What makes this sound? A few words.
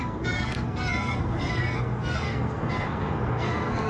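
crow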